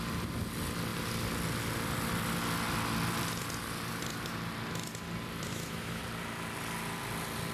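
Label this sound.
lawn mower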